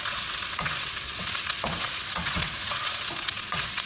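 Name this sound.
stir-fry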